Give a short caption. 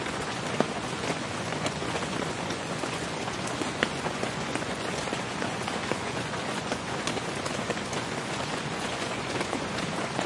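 Steady rain falling, with the patter of many individual drops over an even hiss.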